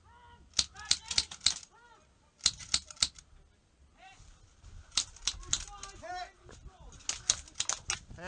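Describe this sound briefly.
Airsoft guns firing in four short rapid bursts of sharp cracks, several shots in each burst, with voices calling in the background.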